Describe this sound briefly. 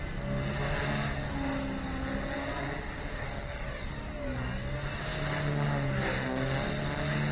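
Align T-Rex 250 electric RC helicopter in flight.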